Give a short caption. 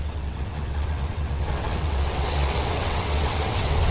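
Subway train passing on elevated tracks, a steady rumble that grows gradually louder.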